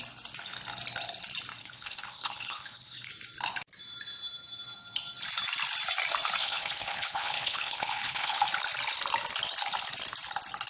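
Tamarind water poured from a bowl over a hand into a metal pot of mashed tomatoes, splashing and trickling steadily. It drops out briefly about four seconds in, then runs louder.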